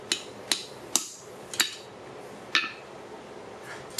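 Hand hammer striking a punch held in tongs against a railroad spike on a steel anvil: six sharp metallic blows at uneven intervals, each with a short ring.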